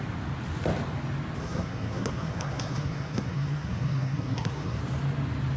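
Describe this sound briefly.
Wire balloon whisk beating a runny batter in a bowl: soft stirring with irregular clicks as the wires knock the bowl's side.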